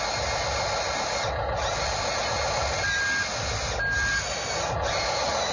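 Small electric drive motors and gearboxes of an RC wheel loader whirring steadily as it pulls against an RC excavator on a tow line. Two short high beeps come a second apart near the middle.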